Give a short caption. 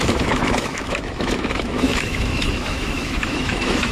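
Mountain bike being ridden over a rough trail: continuous rattling of the bike and tyre noise with many small knocks, and a deep wind rumble on the microphone.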